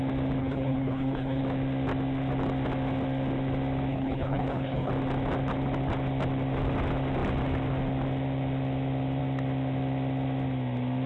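Outboard motor of a towing motorboat running steadily at planing speed, over the rush of water from the wake. Near the end the engine note dips briefly and settles at a different pitch.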